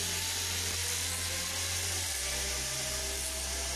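Zipline trolley pulleys running along the steel cable: a steady hiss with a faint whine that slowly rises in pitch.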